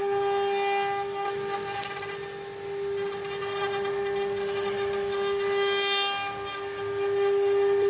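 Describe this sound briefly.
Multi-spindle CNC router with twelve spindle motors running and carving wood relief panels: a steady high whine.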